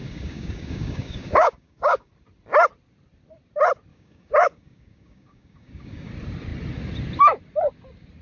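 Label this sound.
dog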